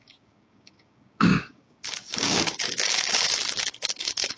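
One short cough about one and a half seconds in. Then, from about two seconds in, the crinkling of a clear plastic bag holding a small antenna and its cable as it is handled.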